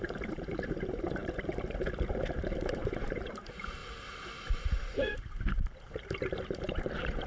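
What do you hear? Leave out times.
A scuba diver breathing through a regulator underwater: exhaled bubbles gurgling and rumbling.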